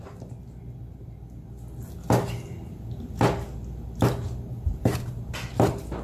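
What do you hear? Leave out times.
A large kitchen knife chopping through boneless cooked chicken onto a wooden cutting board.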